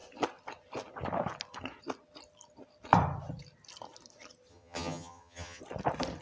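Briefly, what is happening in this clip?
Close-miked chewing of a mouthful of rice, dal and salted dry fish eaten by hand: irregular wet bites and smacks with short crunches scattered throughout.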